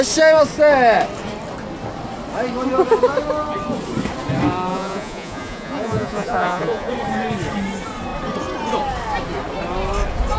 yatais@Meiji Shrine
A yatai is a small, mobile food stall in Japan.